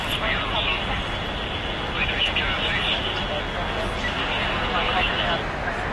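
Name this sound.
voices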